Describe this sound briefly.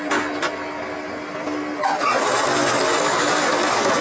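Sewing machine stitching free-hand embroidery at full speed, a steady fast run of stitches.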